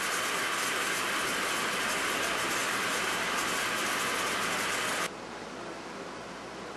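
Metal lathe cutting an eccentric, weld-repaired steel diameter: a steady, loud machining noise with a strong hiss. About five seconds in it drops abruptly to a much quieter steady hiss.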